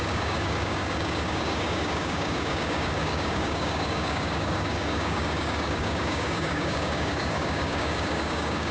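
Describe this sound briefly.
Heavy mining machinery running steadily: the constant low drone of a large haul truck's diesel engine beside a working rope shovel, with no distinct knocks.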